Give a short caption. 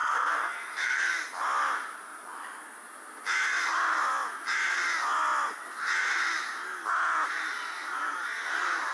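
A group of rooks cawing, many calls overlapping: a croak like a carrion crow's but softer, less aggressive and higher.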